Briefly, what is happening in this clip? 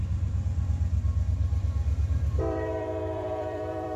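Heavy low pulsing rumble.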